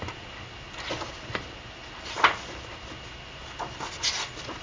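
Book pages rustling as a hardback is opened and leafed through: several short, soft paper rustles, the loudest about two and a half seconds in.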